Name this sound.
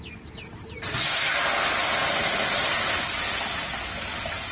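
pouring water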